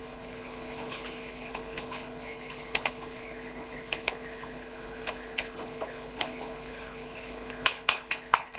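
Caged Bornean white-rumped shama giving sharp clicking notes at irregular intervals as it flicks its tail, ending in five louder clicks in quick succession near the end, over a steady low hum.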